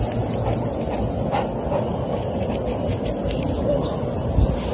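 Steady high-pitched chorus of insects, over a low rumbling background noise.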